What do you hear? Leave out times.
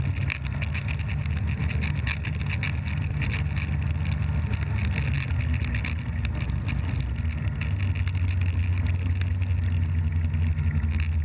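Polaris snowmobile engine running steadily under way over snow, heard close up from the front of the sled, its pitch rising and easing a little with the throttle.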